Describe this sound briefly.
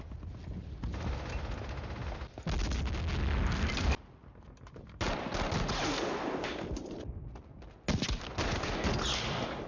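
Film battle sound of a WWII beach assault.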